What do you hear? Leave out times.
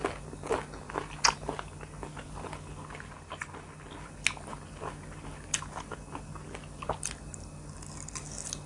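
Close-miked biting and chewing of firm R2E2 mango slices, with sharp crunches at irregular intervals over a low steady hum.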